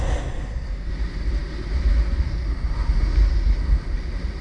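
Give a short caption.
Wind buffeting the microphone of an action camera worn by a skier going downhill, a loud, gusty rumble, under the steady hiss and scrape of skis sliding on packed groomed snow.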